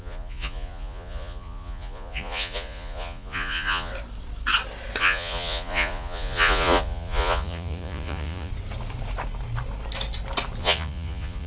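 Close-miked eating of spicy instant noodles: irregular slurping and chewing, with a longer, louder stroke about six and a half seconds in.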